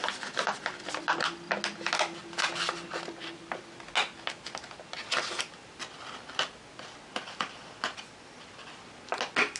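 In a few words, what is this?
paper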